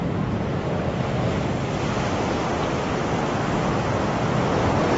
台東海濱公園, Taitung City - the waves
Waterfront Park, Beach at night, The sound of aircraft flying
Zoom H2n MS + XY